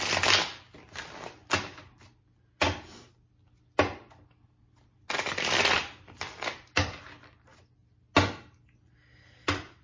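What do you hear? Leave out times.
A tarot deck being shuffled by hand.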